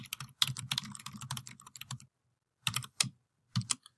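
Typing on a computer keyboard, faint: a quick run of keystrokes for about two seconds, a short pause, then a few more keystrokes near the end.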